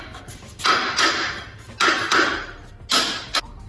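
Hammer striking the steel front suspension parts of a Chevy truck frame: six sharp, ringing metal blows in pairs, about one pair a second.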